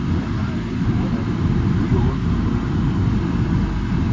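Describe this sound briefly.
Car cabin noise from a car driving slowly over a gravel track: a steady low rumble of engine and tyres, with a few small clicks.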